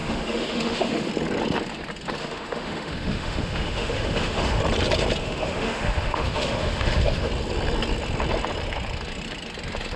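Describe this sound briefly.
Mountain bike descending a rocky dirt trail: tyres crunching over rock and dirt, with the frame and chain rattling and clattering over bumps, under a low rumble. The clatter comes in busier rough patches, with quieter stretches between.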